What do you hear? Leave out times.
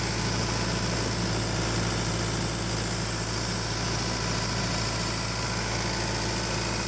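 Caterpillar 3054 naturally aspirated four-cylinder diesel engine on a LeRoi air compressor starting.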